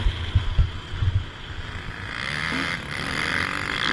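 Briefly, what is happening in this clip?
Suzuki RM250 two-stroke motocross engine heard from on the bike while riding a lap, the engine note rising and falling repeatedly as the throttle is worked through the corners and straights.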